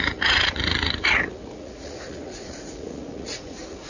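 Black domestic cat purring close to the phone, with several short rustling bursts in the first second and a half as its head rubs against the phone, then fainter.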